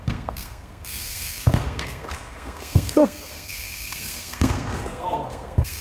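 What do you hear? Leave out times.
Trial bike and football on an indoor artificial-turf pitch: a few sharp thuds as the bike's wheels land and the ball is struck into the goal, with short voices between them, in a large hall.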